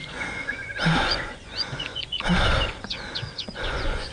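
A man weeping in gasping sobs, about one every second and a half, while small birds chirp in the middle.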